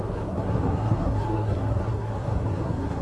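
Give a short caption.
Steady low drone of a motor vehicle's engine and road noise while driving along, heard from aboard the vehicle.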